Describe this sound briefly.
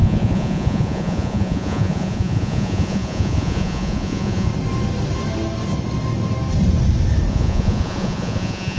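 Steady loud rumble of stage fire effects: gas-fed flames burning across the set.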